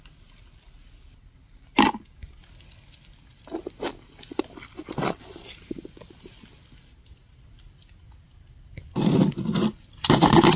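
Scattered rustling and crunching handling noise, with near silence between. A single sharp click comes about a quarter of the way in, and a louder burst of crunching comes near the end.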